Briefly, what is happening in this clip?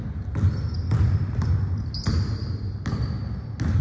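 Basketball dribbled on a hardwood gym court.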